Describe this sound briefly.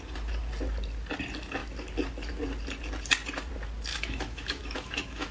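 Wet slurping of thin noodles from a bowl of chili-oil soup, with several loud slurps spread through and wet chewing and small mouth clicks between them.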